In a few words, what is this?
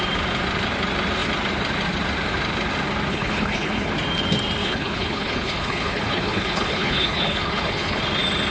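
vehicle engine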